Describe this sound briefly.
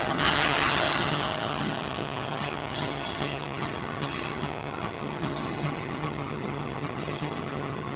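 A departing passenger train's electric locomotive and coaches rolling past: a steady hum and heavy rumble, with wheels squealing in repeated bursts.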